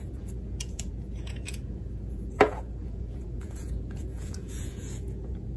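Small handling clicks and paper rustles from a fountain pen and planner pages being handled, with one sharp, louder click about two and a half seconds in, over a steady low room hum.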